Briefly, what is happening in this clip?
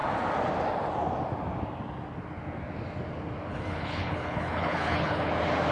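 Road vehicles driving past on a highway.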